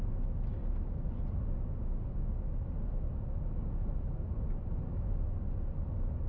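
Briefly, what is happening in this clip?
Mercedes-Benz Actros truck cruising at a steady motorway speed, heard from inside the cab: a constant engine drone mixed with tyre and road noise, with a faint steady hum.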